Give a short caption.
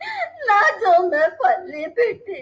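A woman's voice wailing loudly in acted crying: a string of drawn-out, sliding cries with short breaks, mimicking an old woman bursting into tears.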